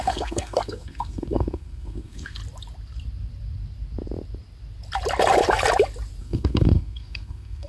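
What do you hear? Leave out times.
Splashing and sloshing in shallow, reedy margin water, in irregular bursts.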